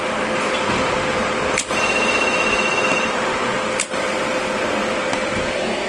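Weiro SuperTIG-315EX inverter TIG welder running, its cooling fan making a steady hum. Two brief sharp clicks come about two seconds apart, nearly two and four seconds in.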